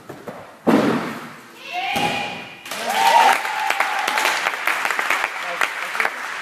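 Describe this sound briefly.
Men's vault in a gymnastics hall: light footfalls of the run-up.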